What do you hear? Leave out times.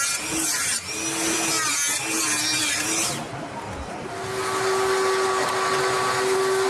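A handheld rotary tool with a cut-off wheel cuts a plastic servo cover in several short passes, its whine breaking off and coming back.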